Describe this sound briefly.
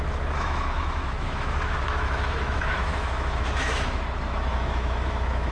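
Volvo truck's diesel engine running at low revs, heard from inside the cab as a steady low rumble while the lorry creeps forward.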